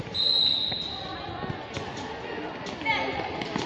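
A whistle blown once near the start, a single steady high blast of about a second, typical of a futsal referee stopping play. Around it, voices shout and call, and a ball thuds on the hard court.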